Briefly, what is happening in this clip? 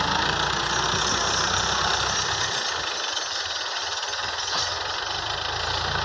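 New Holland 640 tractor's diesel engine running steadily as it pulls a disc plough through the soil.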